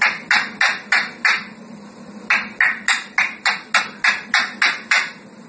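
African grey parrot making sharp, evenly spaced clicking sounds, about three a second, in two runs with a pause of about a second between them.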